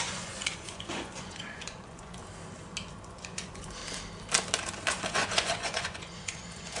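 Knife cutting through a baked pizza crust on a wooden board: a few faint clicks at first, then from about halfway through a rapid run of crackling and scraping as the blade saws through the crust.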